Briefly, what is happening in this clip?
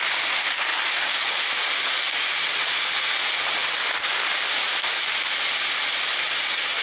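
Rabbit meat, onions and garlic sizzling in a frying pan on a propane camp stove: a steady frying hiss, with a few faint clicks.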